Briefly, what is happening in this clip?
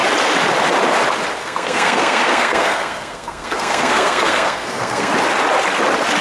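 Waves washing in.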